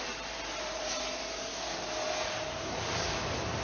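Steady hiss of a paint spray gun coating a ship's hull, with a faint steady hum under it that fades out near the end.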